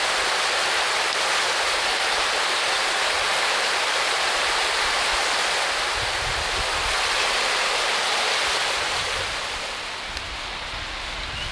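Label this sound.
river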